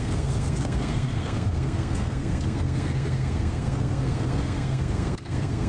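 Steady rushing background noise with a low hum underneath, dipping briefly near the end.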